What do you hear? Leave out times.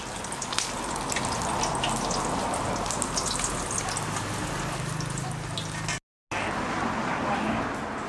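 A piece of fish deep-frying in a wok of hot oil: a steady sizzle full of small crackles and pops.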